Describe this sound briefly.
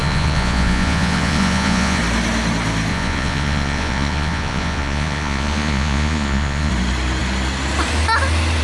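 A motor vehicle's engine running close by.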